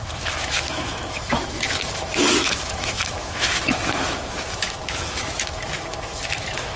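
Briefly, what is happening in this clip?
Hands handling a plastic bag and a gear-oil pump hose at an outboard's lower gearcase drain hole: light crinkling and scattered small clicks and rustles.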